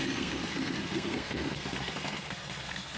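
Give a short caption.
Harley-Davidson Sportster 1200's air-cooled V-twin engine running, heard from a played-back video.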